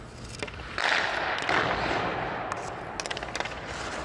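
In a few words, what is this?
ice skates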